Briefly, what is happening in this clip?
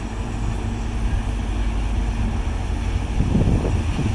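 GWR Class 43 HST diesel power car approaching through the station and passing at close range.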